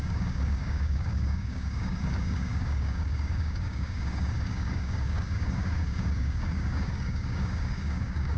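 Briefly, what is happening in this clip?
Honda CB500X parallel-twin motorcycle cruising steadily at about 55 km/h, heard from the rider's seat as a low rumble of engine and wind buffeting the microphone.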